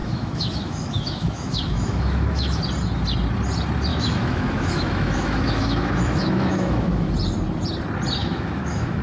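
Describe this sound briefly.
Many small birds chirping in quick, overlapping calls, over the low rumble of wind buffeting the microphone.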